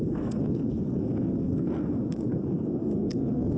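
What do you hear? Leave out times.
Bicycle tyres rolling over snow: a loud, continuous low rolling noise with scattered clicks and rattles from the bike.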